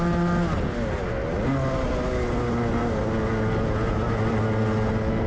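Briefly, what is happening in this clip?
Rotax 125 cc two-stroke kart engine heard onboard at full throttle, its pitch climbing steadily along a long straight.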